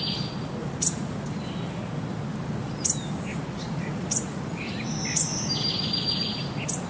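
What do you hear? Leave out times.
Birdsong.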